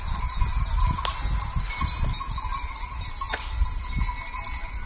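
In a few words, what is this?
sheep bells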